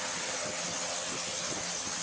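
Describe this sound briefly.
Honeywell Garrett TPE331 turboprop of a de Havilland DHC-3 Otter running at ground idle with the propeller turning.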